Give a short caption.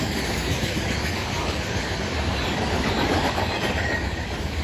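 Freight train cars rolling past at close range.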